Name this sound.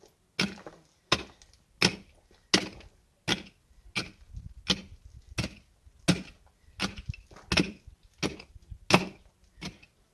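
hand pick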